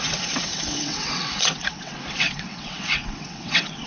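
Spinning reel just after a cast: one sharp click about one and a half seconds in, the bail snapping closed, then a few faint ticks.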